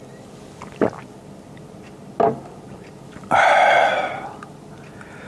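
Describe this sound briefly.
A man drinking water from a glass.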